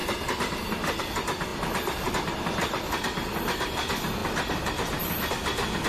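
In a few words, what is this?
train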